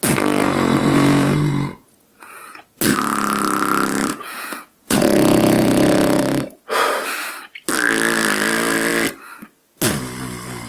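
Inhaled sub-bass (808) lip roll by a beatboxer: five separate sustained, pitched lip-roll notes of about a second and a half each, each starting with a sharp hit, with short gaps between them.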